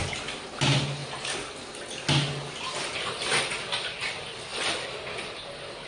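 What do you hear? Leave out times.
Water sloshing and splashing as clothes are washed by hand in a large steel basin.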